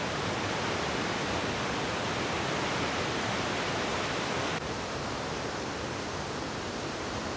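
A steady, even rushing noise of outdoor background, with no footsteps or other distinct sounds standing out; it drops slightly in level about four and a half seconds in.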